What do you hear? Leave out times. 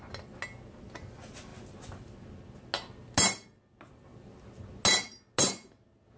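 A hammer striking an aluminium cup driver to drive a tapered pin into a 6-71 supercharger rotor, with sharp, ringing metallic blows. There are three blows.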